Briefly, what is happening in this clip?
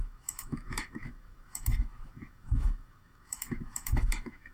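Computer mouse and keyboard clicking at an irregular pace while lines are drawn in CAD software, with many clicks coming in quick pairs.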